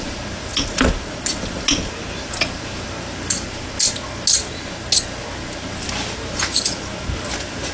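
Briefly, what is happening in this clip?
Utensils clicking and scraping against a dish in short, irregular ticks as cooked chicken is shredded.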